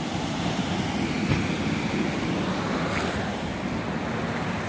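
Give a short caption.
Steady rushing noise.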